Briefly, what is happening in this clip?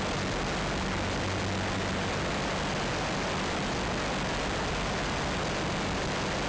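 Legal Eagle ultralight's engine and propeller running steadily in flight: an even low drone under a loud rushing noise, picked up by a camera mounted on the airframe.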